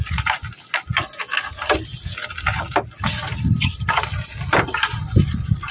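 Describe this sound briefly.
Wet monofilament gill net being hauled in by hand over the side of a boat: irregular rustles, crackles, drips and splashes, with dull low knocks now and then.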